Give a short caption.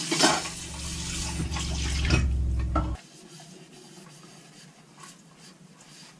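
Tap water running into a galley sink while dishes are washed, with clinks of plates and cutlery.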